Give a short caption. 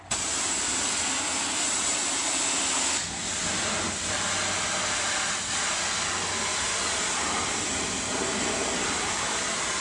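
Pressure washer spray blasting the bottom of a sailboat's hull: a loud, steady hiss of high-pressure water.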